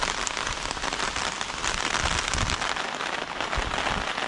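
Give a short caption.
Heavy rain falling steadily, a dense even hiss of drops, with a few low thuds now and then.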